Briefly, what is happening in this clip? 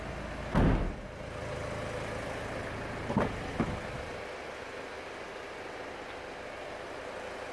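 Doors and tailgate of a 2013 Kia Sportage being shut.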